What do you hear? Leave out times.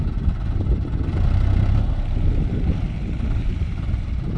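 Heavy diesel engines running at work: a farm tractor hitched to a trolley and a crawler excavator digging soil.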